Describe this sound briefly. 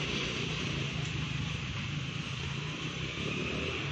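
Steady background noise: a low engine hum under wind on the microphone, with no distinct knocks or calls.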